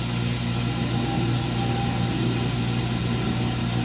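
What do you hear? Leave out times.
Steady hiss with a low, even hum from a water well system while the submersible pump runs, filling the pressure tank as the pressure climbs toward the switch's cut-off.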